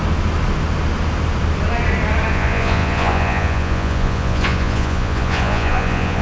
SBG, Plaça Nueva - Obras
Desmontaje de las estructuras de la antigua fábrica, parte del trabajo de acondicionamiento para acometer la construcción de lo que será la nueva plaza del pueblo.